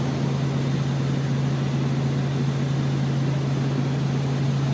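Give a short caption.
Helicopter in cruise flight heard from inside its cabin: a steady drone of engine and rotors with a strong low hum.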